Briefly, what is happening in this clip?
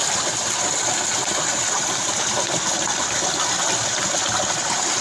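Water pouring steadily out of a small culvert into a shallow irrigation ditch, an even, unbroken gush of running water.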